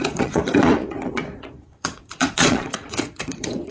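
Pink hard-plastic surprise-toy ball being pried open compartment by compartment: a run of sharp plastic clicks and taps, with a brief pause about halfway through.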